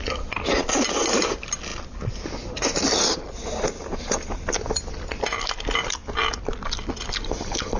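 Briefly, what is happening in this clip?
Close-miked eating of boiled langoustines: sharp crackling clicks of shells being cracked and pulled apart by hand, mixed with biting and chewing.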